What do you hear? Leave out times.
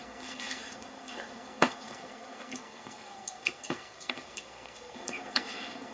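Kitchen knife tapping on a wooden cutting board while slicing blanched pufferfish skin, with soft wet handling of the slippery skin.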